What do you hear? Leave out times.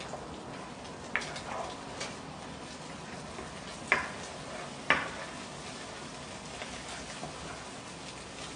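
Beaten egg sizzling in a nonstick wok while it is stirred and scrambled with a spatula. Now and then the spatula taps sharply against the pan, with two longer stretches of scraping.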